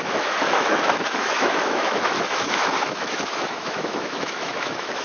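Wind buffeting the microphone over water rushing past the hull of an inflatable dinghy under way, a steady noise that eases slightly near the end.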